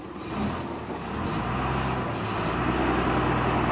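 A motor vehicle's engine running as a low rumble that grows louder over the first two seconds and then holds steady.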